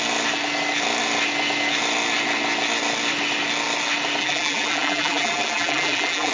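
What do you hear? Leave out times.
Scheppach BTS 900 belt sander running with a steady motor hum while a steel knife blade is ground against its sanding belt.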